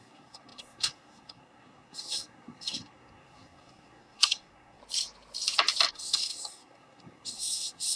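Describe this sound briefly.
Paper and card being handled at a craft table: scattered light clicks, taps and short rustles.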